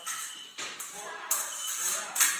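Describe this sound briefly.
Épée blades clashing and clicking against each other again and again as two fencers exchange actions.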